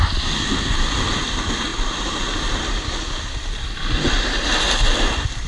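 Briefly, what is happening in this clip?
Wind rushing over a helmet-mounted action camera's microphone during a fast descent, mixed with the hiss and scrape of edges sliding on groomed snow, with scattered low knocks from bumps in the slope.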